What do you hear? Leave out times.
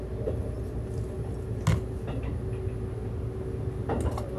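Electric train sound.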